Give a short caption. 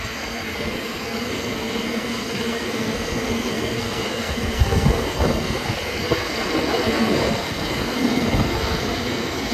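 Freight train passing at speed.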